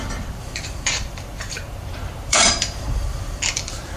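Small metal parts clinking lightly as they are handled and set down on a workbench, with one louder metallic knock about two and a half seconds in.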